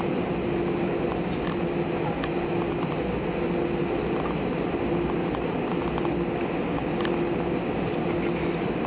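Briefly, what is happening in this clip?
Airbus A320 jet engines running at steady low power, heard from inside the cabin: an even rumble and rush of noise with a steady hum, without any spool-up, as the airliner taxis.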